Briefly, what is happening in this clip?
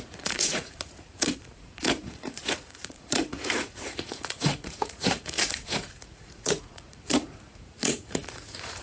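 Purple fluffy slime being kneaded, folded and stretched by hand, giving a run of irregular sharp crackles and pops.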